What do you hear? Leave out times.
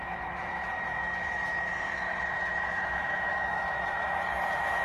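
HO scale model train running past: faint clicking over the rails and a steady high whine, growing louder as the sound-equipped GP35 locomotive approaches.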